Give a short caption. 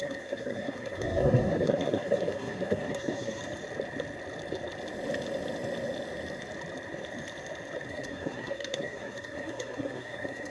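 Underwater ambience recorded by a diver's camera.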